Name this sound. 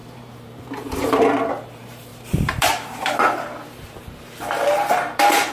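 beer can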